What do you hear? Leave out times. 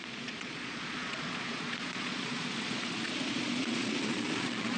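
A distant vehicle passing.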